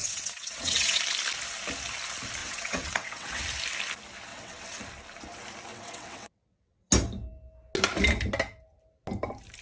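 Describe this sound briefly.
Sliced ginger, scallion, star anise and other whole spices sizzling in hot oil in a frying pan.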